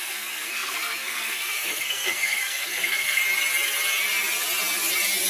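Traxxas TRX-4 RC crawler's electric motor and geared drivetrain running with a steady high whine, mixed with tyres splashing and scrabbling through shallow water over rock. It grows louder as the truck comes close, then drops off sharply near the end.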